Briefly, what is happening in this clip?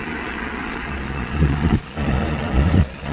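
A UD medium-duty truck's diesel engine runs steadily with faint on-off beeping.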